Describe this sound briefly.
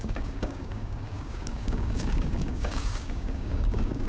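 Riding a Giant Trance 29 mountain bike fast along dirt singletrack: wind buffeting the action camera's microphone with a low rumble, over the clicks and rattles of the bike and tyres on the trail.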